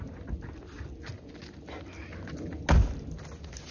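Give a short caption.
Intech Luna Rover camper trailer's side door being handled, with a few soft knocks.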